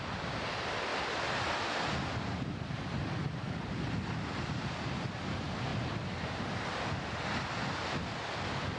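Lake Superior surf breaking and washing up on a narrow beach, a continuous rushing sound, with wind buffeting the camcorder microphone.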